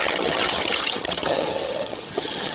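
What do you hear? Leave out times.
Marin Larkspur 2 bicycle rolling over dry leaf litter and mud on a forest trail. The tyres give a faint, even crackle, with a few sharp clicks and rattles from the bike.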